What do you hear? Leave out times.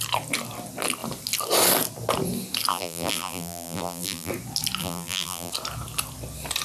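Close-miked mouth sounds of a man eating noodles in soup.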